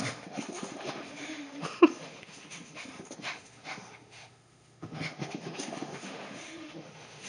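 Shih Tzu panting and vocalising in excited play, in two spells of a few seconds each with a short gap near the middle. One short, sharp bark comes about two seconds in.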